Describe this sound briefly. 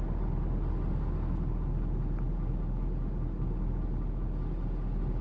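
Steady low hum of a car's engine idling, heard from inside the cabin.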